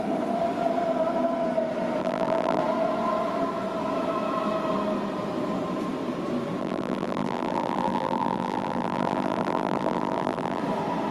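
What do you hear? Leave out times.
Electric train running through the station: a steady rumble and hiss of wheels on rails.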